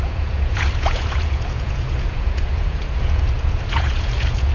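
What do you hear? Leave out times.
River water running over rock with a steady low rumble, and a few brief splashes as hands rinse a lambari in the current.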